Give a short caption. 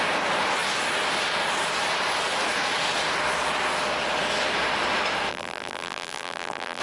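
Jet airliner engines running steadily: a constant rushing noise with a faint high whine that neither rises nor falls.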